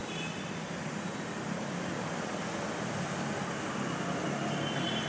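Steady low rumble of street traffic noise, with no distinct events and a faint thin high tone about four and a half seconds in.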